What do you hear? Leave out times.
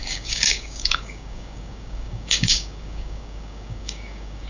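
Plastic rubbing and rustling as a lamp's bayonet cap is worked into a small plastic bayonet adapter.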